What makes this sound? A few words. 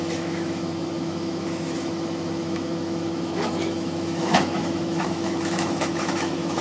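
demolition machinery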